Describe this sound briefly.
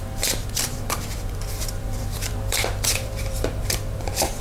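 A deck of tarot cards being shuffled by hand: soft card rustling with a handful of sharp, irregular card snaps, over a faint steady hum.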